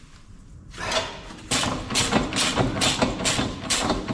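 Ratchet wrench clicking as a bolt is tightened down through a metal floor drain grate, snugged just enough to grip. The clicks start a little under two seconds in and come evenly, about three a second.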